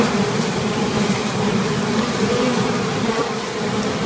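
Honey bees buzzing from a dense cluster on the ground, many wingbeats merging into a steady, slightly wavering hum.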